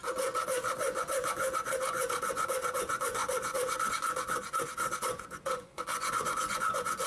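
Hand file rasping in fast, short strokes across the notch of a steel trap's pan, the metal ringing under the strokes as the notch is filed flat to night-latch the trap. The filing breaks off briefly about five and a half seconds in and stops just before the end.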